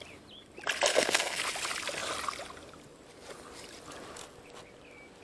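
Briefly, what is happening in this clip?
Shallow water splashing and sloshing at a river's edge.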